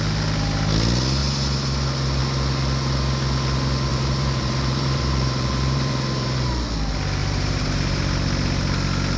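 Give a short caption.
A vehicle engine idling and revving.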